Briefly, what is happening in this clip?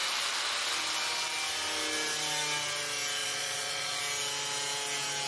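Angle grinder with a cut-off disc running and cutting into the sheet-steel hood, a steady whine over a harsh grinding hiss, its pitch shifting slightly as the disc bears into the cut.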